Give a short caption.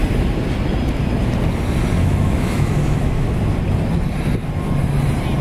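Steady low rumble of city street traffic with a constant engine hum.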